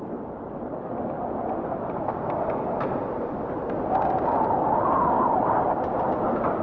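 Lake Michigan waves surging and breaking against an icy shore: a rushing sound that swells to its loudest about halfway through, with faint small clicks over it.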